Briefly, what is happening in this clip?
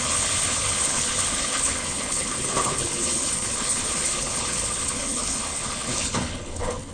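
Batter-coated pappadam deep-frying in hot coconut oil: a steady high sizzle that slowly dies down.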